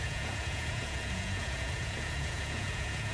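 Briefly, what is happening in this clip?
RC buggy running on a roller test rig: the wheels and rollers spin steadily, a continuous mechanical whir with a pulsing low rumble as the rollers bounce the car's oil-damper suspension.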